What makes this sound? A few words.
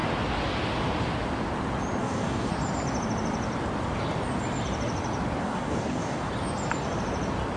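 songbird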